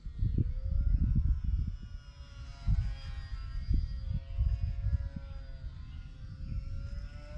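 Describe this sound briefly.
Buzz of a HobbyZone UMX Sport Cub S micro RC plane's small geared electric motor and propeller, rising and falling in pitch throughout.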